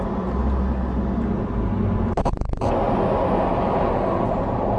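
Car engine and road noise heard from inside the cabin as the car rolls slowly forward. A brief cluster of knocks comes about two and a half seconds in, and the running noise is louder after that.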